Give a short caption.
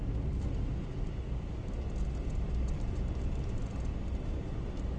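Car driving on a snow-covered road, heard inside the cabin.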